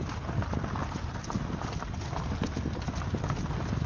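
Footsteps of a person and a dog crunching on a gravel path at a brisk pace, a quick irregular patter over a steady low rumble.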